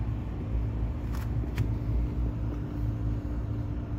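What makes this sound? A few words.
hum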